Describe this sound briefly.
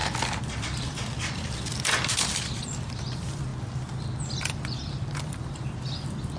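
Short, crunchy rustling and scratching bursts in dry dirt and leaves.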